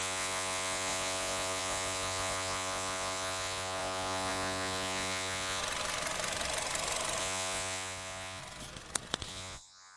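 Honda City's 1.5-litre four-cylinder petrol engine idling steadily, heard up close from the engine bay; the seller calls it very smooth. A couple of sharp clicks come just before the sound cuts off abruptly about nine and a half seconds in.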